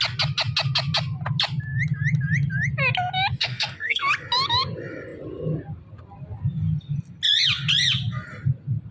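Rose-ringed parakeet calling: a rapid run of sharp repeated calls, then a few short rising chirps and more calls, with a harsh high squawk about seven and a half seconds in.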